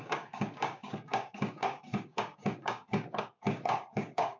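Pampered Chef Rapid Prep Mandoline worked rapidly by its handle, cutting a potato into French fries: a fast, even run of sharp clacks, about four a second.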